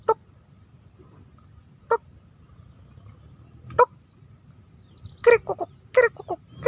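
A man imitating a grey francolin's (teetar's) call through his nose, pressing on his chest: three short single notes about two seconds apart, then a quick run of short notes in the last two seconds. It is the call used in the forest to lure a lone calling male partridge.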